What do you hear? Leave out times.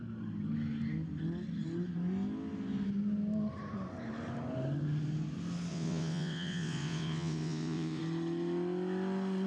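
Honda CRX's 1.6-litre D16Z5 four-cylinder engine revving hard, its pitch climbing and falling again and again through gear changes, with tyres squealing in the turns.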